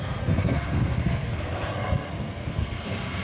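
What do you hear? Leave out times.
Engine noise of an amphibious water-bombing aircraft flying low overhead.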